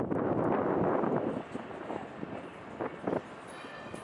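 City tram rolling past with a loud, even rumble that fades after about a second and a half into quieter street noise. Two short knocks come about three seconds in.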